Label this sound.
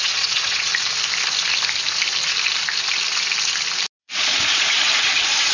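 frying fish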